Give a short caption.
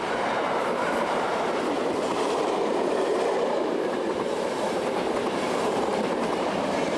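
SBB passenger train passing close by behind an electric locomotive: a steady rushing rumble of coach wheels on the rails.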